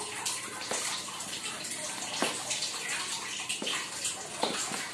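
A spoon stirring a flour, sugar and egg dough in a plastic tub, which is turning stiff: a steady rough scraping and rustling with several light knocks of the spoon against the tub.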